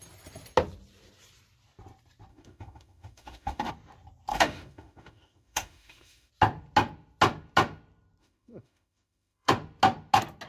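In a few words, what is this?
hammer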